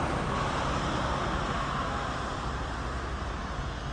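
Bombardier Challenger 605 business jet's twin turbofan engines on landing: a steady jet hiss and rumble, slowly fading.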